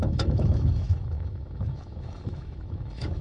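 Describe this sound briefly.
Wind rumbling on the microphone, with a few short splashes as a hooked redfish thrashes at the surface and is scooped into a landing net beside the boat.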